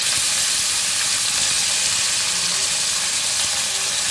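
Chopped tomatoes and cumin seeds sizzling steadily in hot mustard oil in a kadai, just after the tomatoes went in.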